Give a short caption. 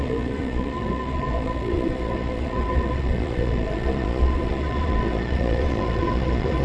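Deutsche Bahn class 101 electric locomotive pulling an Intercity train away on departure: a low rumble with a steady hum, slowly growing louder.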